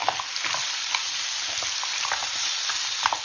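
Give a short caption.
Mussels in their shells and mixed vegetables sizzling steadily in a frying pan while being stirred with a wooden spatula, with scattered clicks and knocks of the spatula and shells against the pan.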